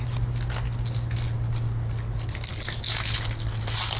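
Foil wrapper of a Topps Chrome Formula 1 hobby pack crinkling and tearing as it is ripped open by hand, in short crackly bursts starting about two and a half seconds in and loudest near the end, over a low steady hum.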